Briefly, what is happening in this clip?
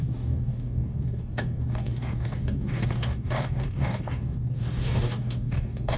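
Scattered scrapes, rustles and clicks of gloved hands handling a plastic pot holding a repotted orchid and its bark mix, over a steady low hum.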